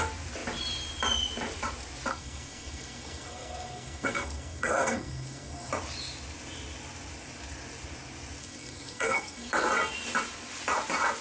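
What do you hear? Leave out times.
Wooden spatula stirring and scraping fish mash in a black wok, over the sizzle of it frying.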